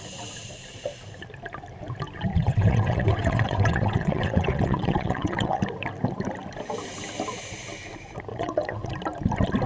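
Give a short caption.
Scuba diver breathing through a regulator: a short hiss of inhalation.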